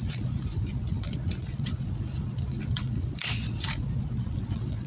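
Campfire embers crackling: scattered small ticks and pops, with one sharp, loud pop about three seconds in, over a steady low rumble.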